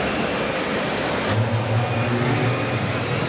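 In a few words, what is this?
model truck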